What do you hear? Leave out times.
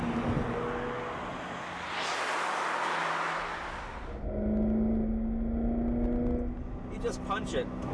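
2009 Corvette ZR1's supercharged 6.2-litre V8 accelerating hard through the gears. The engine note climbs and drops back at each shift, with surges of rushing noise, and the valved exhaust opens above 3,000 rpm.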